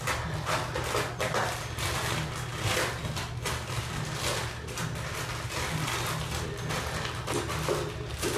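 Sticky green slime being stretched and pulled by hand out of a plastic container, making irregular sticky clicks and pops.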